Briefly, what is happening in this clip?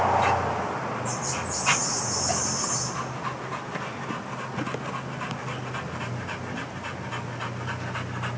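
Dog panting steadily with its mouth open and tongue out.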